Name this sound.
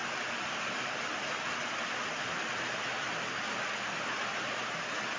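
rain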